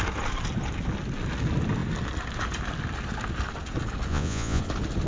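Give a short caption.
Wind buffeting the microphone over the rumble and rattle of a rigid-frame gravel bike's 2-inch tyres rolling fast down a road.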